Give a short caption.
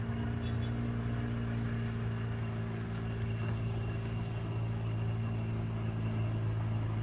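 A motor vehicle's engine running at a steady speed: an even, low hum that holds throughout.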